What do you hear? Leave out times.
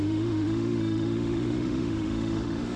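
Dirt bike engine under way on a rough trail, its pitch repeatedly climbing and dropping as the throttle is worked.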